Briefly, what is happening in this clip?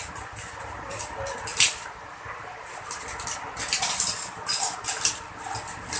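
Cloth being handled and cut: short, irregular rustles and scrapes of fabric.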